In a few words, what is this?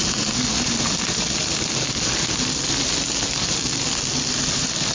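frying food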